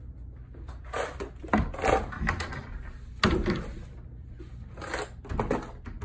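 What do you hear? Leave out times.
Bifold closet doors being opened and handled.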